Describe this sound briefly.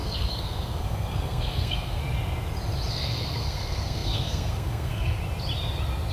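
Woodland songbirds chirping throughout.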